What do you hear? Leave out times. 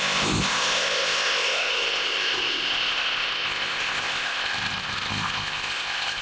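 Angle grinder grinding the edge of a steel lawn mower blade for sharpening.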